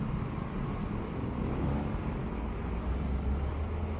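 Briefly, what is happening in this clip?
Motorcycle riding in dense city traffic: its own engine running under way amid the drone of surrounding cars and motorcycles, the engine note rising and falling as it pulls away.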